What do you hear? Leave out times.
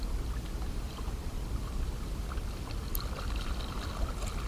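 Steady wind rumble on the microphone with water lapping against the bank, and a few short, sharp clicks now and then.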